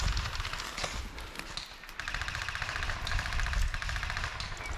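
Airsoft guns firing in fast full-auto bursts: a rapid, even rattle of shots, heaviest in the second half.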